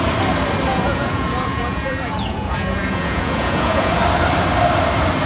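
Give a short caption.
Fairground loop swing ride running.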